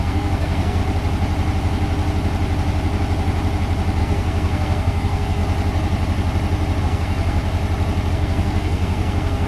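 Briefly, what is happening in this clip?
Hoover DXOA69HC3B front-loading washing machine running with a steady low hum and even mechanical drone, unchanged throughout.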